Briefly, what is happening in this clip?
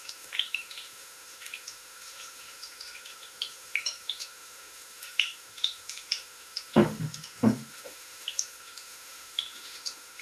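Tuna fritters shallow-frying in hot oil in a pan: scattered pops and crackles of spitting oil.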